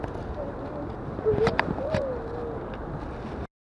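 Steady rush of a river flowing over rocks, with a faint wavering tone and a few small clicks about halfway through. The sound cuts off abruptly near the end.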